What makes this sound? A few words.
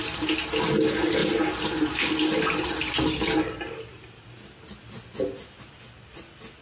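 water tap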